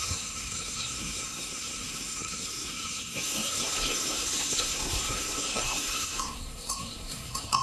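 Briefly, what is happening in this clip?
Steady high drone of insects in the outdoor background.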